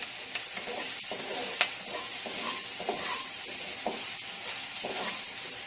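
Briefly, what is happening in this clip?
Chopped onion and garlic sizzling in a nonstick frying pan, stirred and scraped with a nylon spatula, with a couple of sharp ticks of the spatula on the pan.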